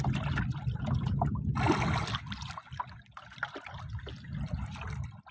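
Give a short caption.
Sea water sloshing and lapping against the hull of a small outrigger boat in irregular bursts, over a low rumble.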